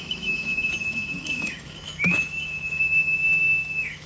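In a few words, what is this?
whistle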